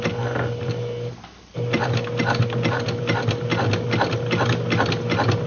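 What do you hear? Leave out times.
Straight-stitch home sewing machine running steadily as it stitches through layers of denim: the motor hums under rapid, even needle clicks.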